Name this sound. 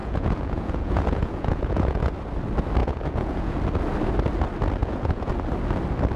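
car wind noise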